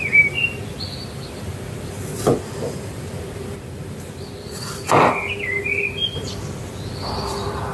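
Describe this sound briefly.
Kitchen knife cutting strawberries on a bamboo cutting board.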